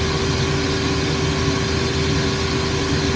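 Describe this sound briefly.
Steady hum of a Matsuura five-axis vertical machining center standing at rest with its motors, pumps and fans running: one constant tone over an even hiss, with no cutting or axis movement.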